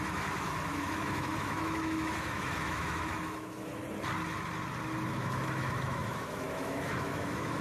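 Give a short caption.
Tracked forestry mulcher working: its Cat C18 six-cylinder diesel engine running under steady load while the front mulching rotor grinds through soil, roots and brush. Steady, dense machine noise with a hum that swells and fades.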